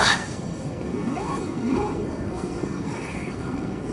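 A tent-door zipper pulled shut in one quick run at the very start, its pitch falling, over the steady rush of a river. Faint voices follow.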